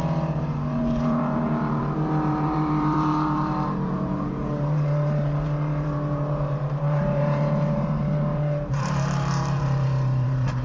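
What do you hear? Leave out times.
Honda Civic EK4's naturally aspirated 1.6-litre VTEC four-cylinder, heard from inside the cabin, running hard at highway speed with a steady drone.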